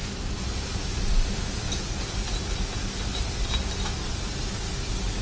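Stir-fry of angled luffa, egg and minced pork sizzling gently in a nonstick pan: a steady soft hiss, with a couple of faint clicks.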